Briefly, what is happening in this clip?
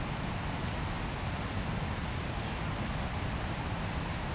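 Steady rush of water from the Rhine Falls, a large river waterfall: an even, unbroken noise, heaviest in the low end.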